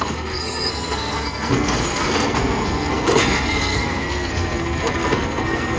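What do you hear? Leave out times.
McNeilus ZR automated side-loader garbage truck emptying a wheeled trash cart: the diesel engine runs under load driving the hydraulic arm, with a steady whine and several clunks and bangs as the cart is lifted, shaken out over the hopper and set back down.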